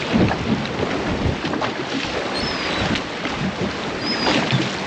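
Wind buffeting the microphone and water washing along the hull of a fishing boat at sea, with scattered low knocks and a few brief high chirps.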